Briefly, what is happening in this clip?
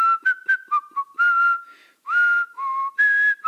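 A tune whistled in short, separate notes that step up and down in pitch.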